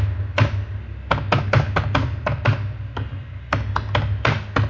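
Computer keyboard keys being typed one by one, a run of sharp clicks at about four a second with a short pause about three seconds in, over a faint low hum.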